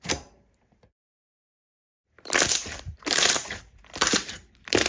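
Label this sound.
slime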